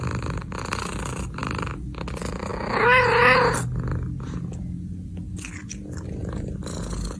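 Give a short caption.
Domestic cat purring steadily while being scratched on the head, the rumble pulsing evenly with its breaths.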